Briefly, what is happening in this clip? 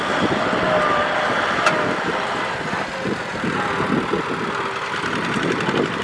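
Kubota M6040SU tractor's diesel engine running steadily under load as it tows a loaded trailer through deep mud, with the tyres churning and slinging wet mud.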